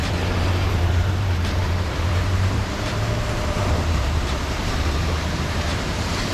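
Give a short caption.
Traffic on a rain-soaked street: car tyres hissing through standing water and engines rumbling as vehicles pass, over a steady wash of rain.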